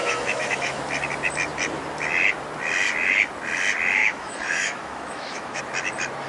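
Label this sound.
duck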